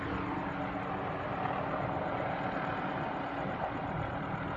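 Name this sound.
siren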